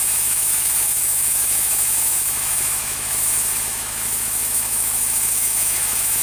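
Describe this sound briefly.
Portable band sawmill running steadily, with its band blade cutting through a teak log in spells that add a bright, loud hiss.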